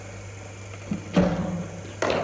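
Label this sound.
cricket bat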